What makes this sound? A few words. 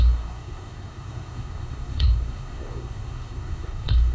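diamond painting tool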